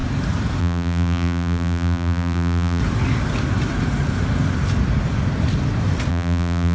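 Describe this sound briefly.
Steady low rumble of a motor vehicle engine running nearby, constant in level, with a few faint ticks over it.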